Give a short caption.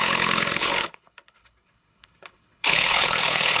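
Cordless reciprocating saw cutting through a wooden board, its motor running steadily.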